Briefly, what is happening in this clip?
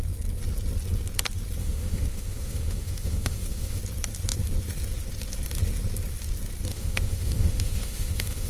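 Wood logs burning in a fireplace: a steady low rumble of the flames with scattered sharp crackles and pops.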